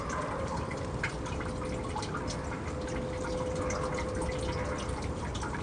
Contención Island Day 32 outer east - Walking to the sounds of Contención Island Day 32 Friday February 5th
The Drive Moor Crescent Moorfield Jesmond Dene Road Friday Fields Lane Towers Avenue Bemersyde Drive Deepwood
Drizzle
blown on the east wind
Rain gathers
runs and drops
into a grating
a dog barks
England, United Kingdom